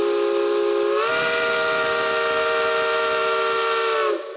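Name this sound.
steam whistle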